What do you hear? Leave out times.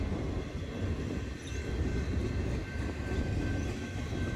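Double-stack intermodal freight train rolling past close by: a steady, loud rumble of wheels on rail with clickety-clack over the rail joints.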